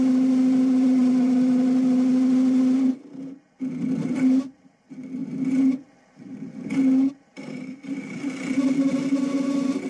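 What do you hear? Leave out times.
Wood lathe spinning a bowl blank while a hand-held turning tool cuts it.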